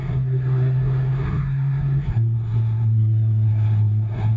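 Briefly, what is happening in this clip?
Triumph Speed Triple 1050's three-cylinder engine under hard riding.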